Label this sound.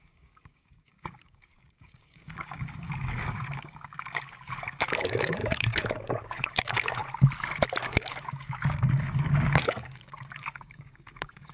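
water splashing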